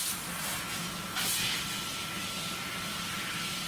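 Amada LC3015 fibre laser cutting machine running: a steady hiss with a low hum and a constant thin whine, broken by two short, louder blasts of hiss, one at the start and one about one and a half seconds in.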